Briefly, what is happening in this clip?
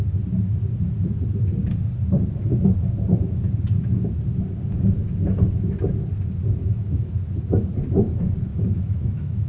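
Caledonian Sleeper train moving off, heard from inside a sleeper cabin: a steady low rumble with irregular knocks and clunks from the running gear.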